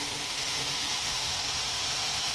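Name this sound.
water pump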